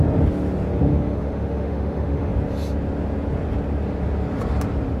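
Mercedes-AMG GLC 63 S's twin-turbo V8 engine and exhaust running steadily under way, a little louder in the first half second, then settling to an even drone.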